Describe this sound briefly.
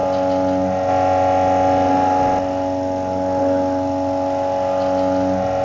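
Electric drive of a torsion testing machine running, a steady whine of several tones as its chuck twists a plate-fixed bone specimen. It gets louder.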